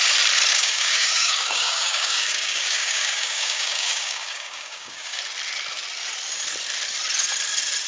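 Electric Traxxas Slash RC truck driving on snow: a hissing whir of its motor and tyres churning snow. It fades as the truck runs off for about five seconds, swells again a couple of seconds later, then dies down near the end.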